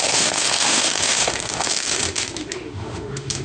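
Plastic shrink-wrap crinkling and tearing as it is stripped off a trading card box. The crackle is loudest for about the first two seconds, then dies down to a few light clicks and rustles.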